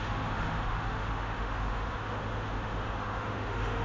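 Steady background hum and hiss with low droning tones, unchanging throughout: the kind of constant noise from a running machine or distant traffic.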